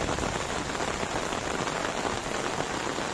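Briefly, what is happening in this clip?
Heavy rain falling on rice fields and a concrete path, a steady dense hiss.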